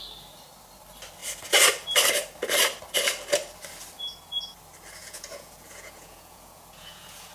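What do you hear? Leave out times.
Hands handling a clear plastic jar with a red plastic screw lid.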